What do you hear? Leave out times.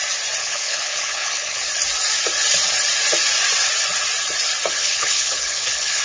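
Wet, freshly washed rice sizzling in hot oil in a pot with browned vermicelli, stirred to coat the grains.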